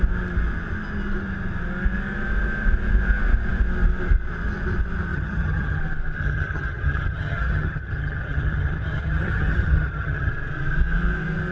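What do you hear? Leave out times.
Snowmobile engine running at speed, its pitch rising and falling as the throttle changes, with a steady high whine and a low rumble underneath.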